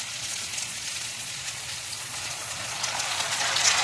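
Sliced onions and spices sizzling steadily in hot mustard oil in a kadhai. Near the end the sizzle grows louder as tomato purée goes into the hot oil.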